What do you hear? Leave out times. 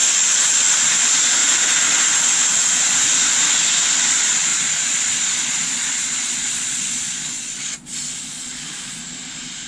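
Air hissing loudly out of a tire through its valve stem as it is deflated, fading steadily as the pressure falls.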